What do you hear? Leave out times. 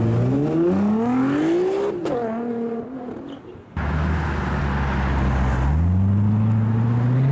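Sports cars accelerating hard one after another, among them a Nissan GT-R's twin-turbo V6 and a Lamborghini Gallardo's V10: each engine revs up in rising pitch, drops back at the upshifts, and swells and fades as the car goes by. The sound changes abruptly several times from one car to the next.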